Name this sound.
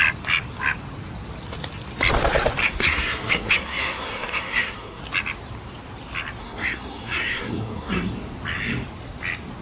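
duck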